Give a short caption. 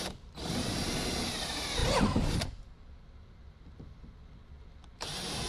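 Power drill with a 3/8-inch bit drilling holes for well nuts through a kayak hull. It starts with a few short trigger pulses.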